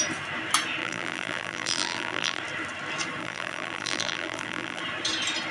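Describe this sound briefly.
A steel spoon clinking and scraping against an iron tawa while a paratha is pressed, oiled and turned over on it. The sharp clicks come irregularly over a steady hiss.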